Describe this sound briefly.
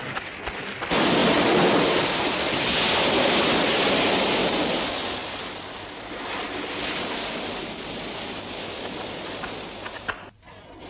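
A loud rushing roar with no distinct tone, in a film soundtrack.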